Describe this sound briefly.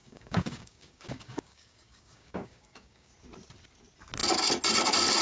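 Turning tool cutting into a spinning catalpa wood blank on a lathe, a rough scraping hiss.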